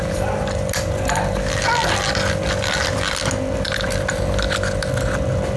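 Small plastic size-1000 spinning reel, cranked for a moment at the start with a short gear whir, then handled with a few scattered light clicks and taps. A faint steady hum runs underneath.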